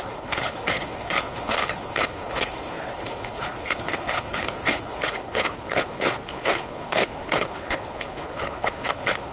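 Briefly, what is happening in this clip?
A beaver gnawing wood off a fallen tree trunk with its incisors.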